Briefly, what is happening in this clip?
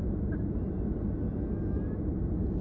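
Steady rumble of a jet airliner heard from inside the cabin as it taxis, engines running at an even idle.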